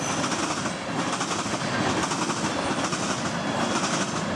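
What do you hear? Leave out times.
Freight train's tank cars and hopper cars rolling past at speed, steel wheels clicking over the track in a steady rhythm under a constant rumble and rattle of the cars.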